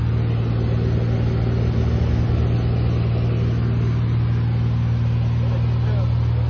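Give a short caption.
Cessna 172's piston engine and propeller droning steadily in flight, heard from inside the cabin as a loud, even low hum.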